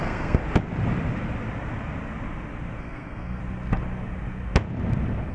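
Aerial fireworks shells going off in sharp bangs over steady background noise: two close together just under half a second in, then a few more about three and a half to four and a half seconds in.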